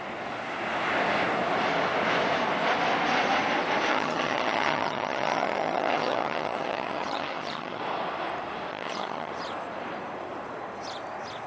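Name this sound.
jet airliner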